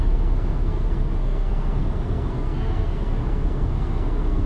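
Steady low wind noise buffeting the microphone on the open deck of a river cruise ship under way.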